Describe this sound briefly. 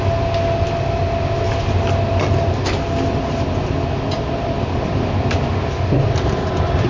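Train of double-deck coaches hauled by a DB class 218 diesel-hydraulic locomotive running along the line.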